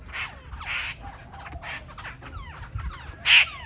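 Caged laughingthrushes calling: quick thin whistled notes sliding up and down, broken by a few short harsh squawks, the loudest about three and a half seconds in.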